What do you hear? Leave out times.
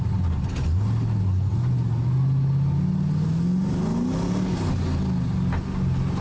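LS V8 engine of a swapped Mazda RX7, heard from inside the stripped cabin, pulling through the gears: its note climbs in pitch several times and drops back at each shift.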